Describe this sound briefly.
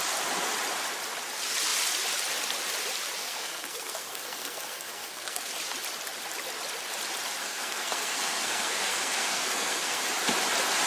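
Ocean surf breaking and washing in over a rocky boulder shore.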